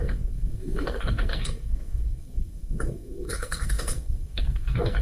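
Computer keyboard typing in short irregular bursts of keystrokes, with pauses between them.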